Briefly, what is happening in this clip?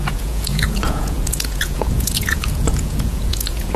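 Close-up crunchy chewing and biting: a dense, irregular run of crisp crunches.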